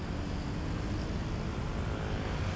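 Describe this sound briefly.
Steady rumble of dense, slow-moving city road traffic.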